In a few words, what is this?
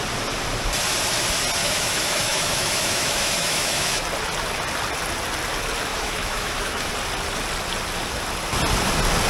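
stream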